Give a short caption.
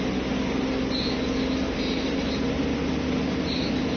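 Double-decker bus running along, heard from inside the upper deck: a steady drone of engine and road noise with a constant low hum.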